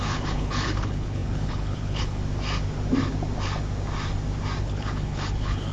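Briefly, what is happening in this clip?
A wet watercolour brush stroking and flicking across textured paper while laying in thin cloud streaks.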